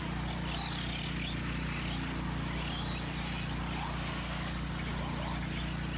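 Several electric 4x4 RC short course trucks racing, their motors giving short whines that rise and fall in pitch as they speed up and slow down. A steady low hum runs underneath.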